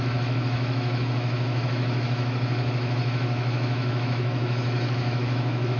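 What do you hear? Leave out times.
FDM 3D printer running while it prints a part: a steady mechanical hum of its fans and motors.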